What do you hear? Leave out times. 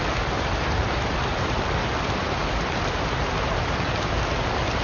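Steady rain falling, an even hiss with a few louder single drops ticking through it.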